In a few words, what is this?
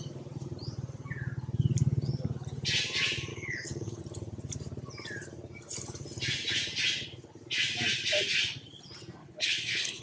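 animal calls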